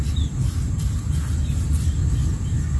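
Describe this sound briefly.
Outdoor ambience: a steady low rumble, with a few faint bird chirps.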